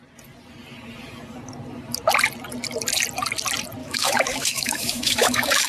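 Water dripping and trickling in quick, irregular drops over a low steady hum. The sound fades in from silence, the drops thicken from about one and a half seconds in, and they stop abruptly about a second before the end.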